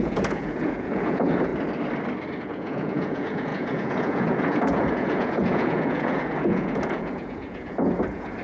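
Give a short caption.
Steam locomotive hauling passenger cars, a loud steady rush of steam and rolling wheels on the rails.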